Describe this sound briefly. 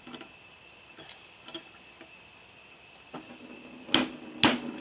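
Small mallet tapping a pin punch to drive a hardened quarter-inch dowel pin out of a collet closer's locking dog; the pin is a worn pivot pin. A few single metallic taps.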